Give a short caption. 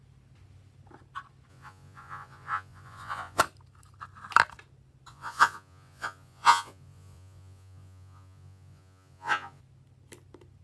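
Small plastic cosmetic containers handled by hand, a nail-polish bottle and an eyeshadow compact.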